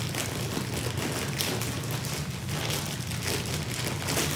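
DHL plastic courier mailer bag crinkling and crackling unevenly as it is pulled open by hand.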